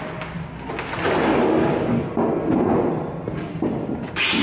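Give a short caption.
Knocks and rubbing as the steel bonnet panel and its paper template are handled and set in place.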